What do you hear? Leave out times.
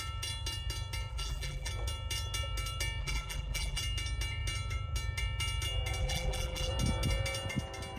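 Railroad grade-crossing bell ringing rapidly and steadily with its gates down, over a low steady rumble.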